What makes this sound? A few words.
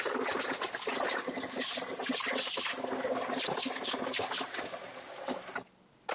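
running water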